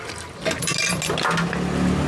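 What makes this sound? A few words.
clutch cover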